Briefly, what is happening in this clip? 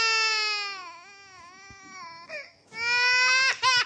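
Baby crying: a long high wail that sinks and fades, a short cry.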